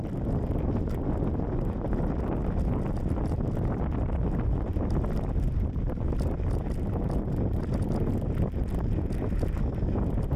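Heavy wind buffeting the microphone as the vehicle rides along a path. Scattered crackles and light rattles run through it.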